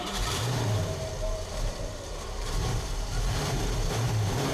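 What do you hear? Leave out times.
Classic Ford Mustang's engine running, its revs rising and falling a few times.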